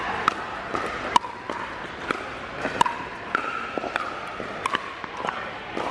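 Pickleball paddles striking the hollow plastic ball in a fast doubles exchange, with other courts' hits mixed in. There are sharp, irregular pops about every half second, some with a short ringing tone, echoing in a large indoor hall.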